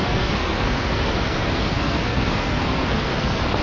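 Steady background hiss with no other sound, and a single faint tick shortly before the end.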